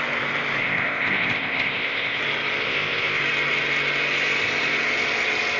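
Portable electric car washer running: a steady motor-and-pump hum under the loud hiss of foam spraying from the foam-cannon bottle on its spray gun.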